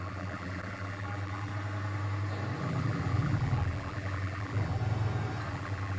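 Small benchtop manual milling machine running, its spindle motor giving a steady hum with a hiss over it; the sound swells and wavers unevenly through the middle.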